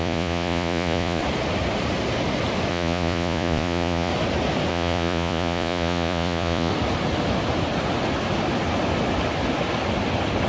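Shallow rocky river rushing over boulders in white-water rapids, a steady sound of running water.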